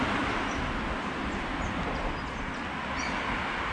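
Steady outdoor background hiss with faint, high bird chirps here and there.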